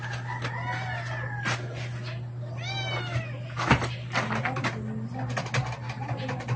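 A cat meowing again and again in short mews that rise and fall in pitch. Under it runs a steady low hum, with scattered sharp clicks as keys on a computer keyboard are pressed.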